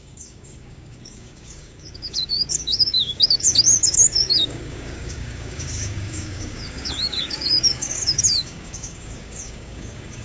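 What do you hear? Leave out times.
Blerengan (cikrak daun), a small leaf warbler, singing in repeated bursts of rapid, high twittering.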